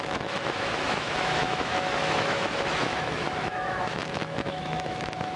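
Steady roar of road traffic from a busy main road, with wind buffeting the microphone and a faint steady drone underneath.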